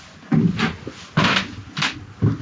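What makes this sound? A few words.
knocking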